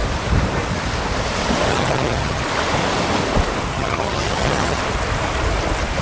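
Small waves washing onto a sandy beach, with wind buffeting the microphone as a low rumble.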